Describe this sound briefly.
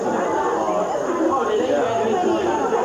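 Many people talking at once: the steady, unbroken chatter of a packed party crowd, with no single voice standing out.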